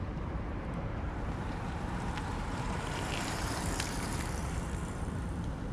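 Steady low street rumble, with a passing sound that swells and fades about three to four seconds in, and a few sharp clicks near the end.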